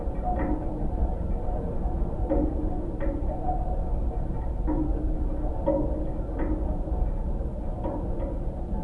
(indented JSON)
{
  "title": "Vasaknos, Lithuania, fish feeder",
  "date": "2020-11-07 14:30:00",
  "description": "windy day. geophone on monstrous metallic fish feeder",
  "latitude": "55.69",
  "longitude": "25.81",
  "altitude": "102",
  "timezone": "Europe/Vilnius"
}